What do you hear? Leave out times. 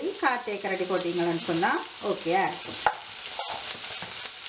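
Sliced onions, bell peppers and green chillies sizzling with tomato ketchup in a nonstick wok while a slotted spatula stirs and scrapes them. The spatula squeaks against the pan in short wavering tones, on and off over the steady sizzle.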